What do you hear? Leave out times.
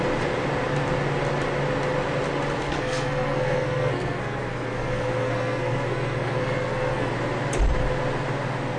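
Steady low mechanical hum, like a morgue's refrigeration or ventilation plant.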